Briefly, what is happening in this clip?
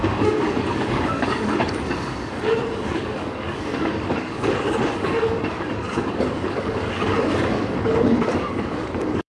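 Freight train of tank cars and covered hoppers rolling past, its wheels clacking over the rail joints under a steady rumble.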